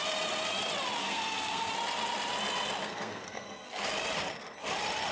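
A power driver's motor whirring steadily as it spins a nut down the threaded rod of a headset bearing-cup press tool. Its pitch dips slightly about a second in, it runs for about three seconds, and then comes two short bursts near the end.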